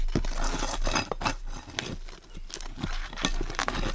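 Hand tools prying and scraping at old asphalt shingles and the roof deck: irregular knocks, clicks and scrapes as shingles are torn loose and staples pulled.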